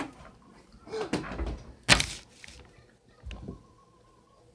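Knocks and rustles of a hand handling the recording device close to the microphone. There is a sharp noise at the start, rustling about a second in, a loud sharp knock about two seconds in, and a softer bump later.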